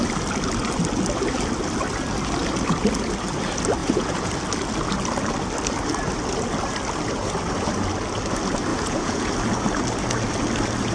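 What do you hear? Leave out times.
Shallow stream running steadily over rock slabs, a continuous rush of flowing water.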